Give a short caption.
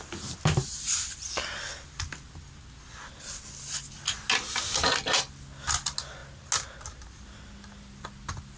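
Blue plastic toy train track pieces being handled and fitted together: scattered, irregular plastic clicks and knocks.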